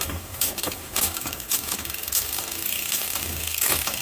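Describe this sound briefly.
Mountain bike drivetrain turning on a repair stand: the chain runs over the rear cassette with many irregular sharp clicks from the derailleur, chain and hub ratchet as the gears are worked, over a steady low hum.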